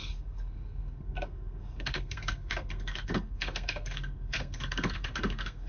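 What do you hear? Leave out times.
Continuous typing on a white mechanical keyboard: a steady, fast patter of key clicks and keycap clacks without pause.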